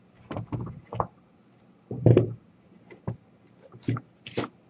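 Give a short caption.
Irregular plastic clicks and knocks as a hand works a GoPro on a 3D-printed clip mount on a tripod, with a few louder clacks spread through.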